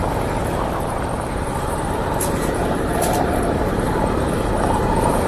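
Steady rush of wind on the microphone mixed with bicycle tyres rolling on asphalt, from a bike riding along at an even pace.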